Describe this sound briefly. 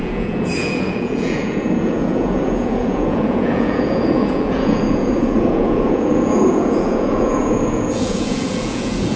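Paris Métro Line 7 train on the station track.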